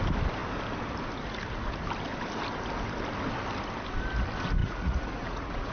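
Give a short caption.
Sea kayak being paddled: a steady wash of water splashing and trickling around the paddle and hull.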